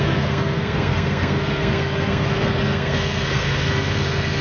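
Large mobile crane truck's diesel engine running steadily, a low drone under a steady hiss.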